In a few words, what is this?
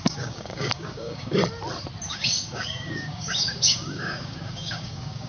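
baby monkey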